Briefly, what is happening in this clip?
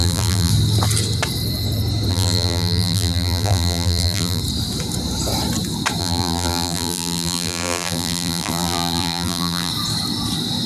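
Crickets chirping in a steady high-pitched chorus, with a few sharp clicks.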